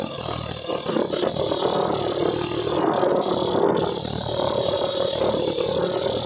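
Tie-on medical mask welding machine with its auto feeder and mask conveyor running: a steady mechanical rumble with scattered light knocks and a constant high-pitched whine.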